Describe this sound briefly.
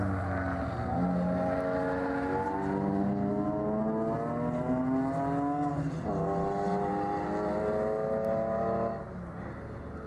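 Racing car engines on a circuit, a BMW E46 M3 and a yellow coupe, revving hard through the gears.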